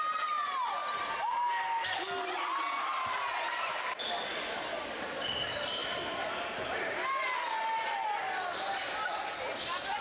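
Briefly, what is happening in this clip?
Basketball game in a gymnasium: a ball dribbling on a hardwood court, many sharp knocks over constant crowd chatter and shouting, echoing in the large hall.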